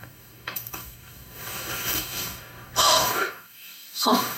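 Mostly quiet room, then a breathy exhale about three seconds in and a short, falling sigh-like voice sound near the end.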